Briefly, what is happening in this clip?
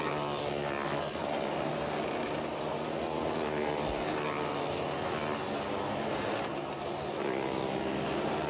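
Motorcycle engines revving as stunt riders circle the wooden wall of a Well of Death pit, the pitch rising and falling as they go round.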